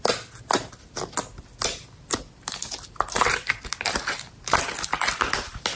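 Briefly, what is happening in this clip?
Glossy slime being poked, squished and kneaded by hand, giving trains of sticky crackling and popping clicks.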